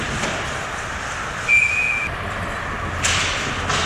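Ice-hockey game ambience in a rink: a steady low rumble under a hiss of crowd and on-ice noise, with a short, steady high-pitched tone about two seconds in.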